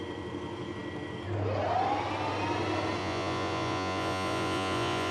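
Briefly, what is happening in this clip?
Variable-speed metal lathe spinning up with a rising whine to about 1450 rpm and running steadily, with a whine from its drive.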